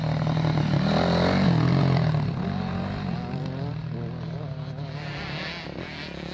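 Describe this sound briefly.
Off-road dirt-bike engines revving up and down as the motorcycles race along the track, the pitch rising and falling with each throttle change.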